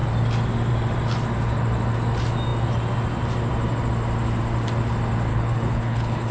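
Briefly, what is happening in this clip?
Steady low hum from a JR West 227 series electric train standing at the platform, its on-board equipment running.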